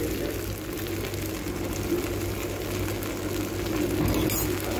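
Rava dosa batter frying in oil on a hot tawa: a steady soft sizzle, with a brief louder burst of noise about four seconds in.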